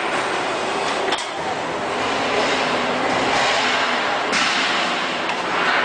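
Steady industrial machinery noise at a drum filling station: a constant hiss over a low hum, swelling and easing every second or two, with a sharp knock about a second in.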